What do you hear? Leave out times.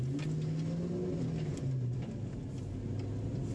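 Land Rover Discovery's Rover V8 engine running under load while driving a rough dirt track, its revs rising and falling with the throttle.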